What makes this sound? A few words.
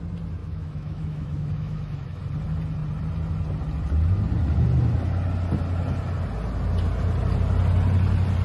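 pickup truck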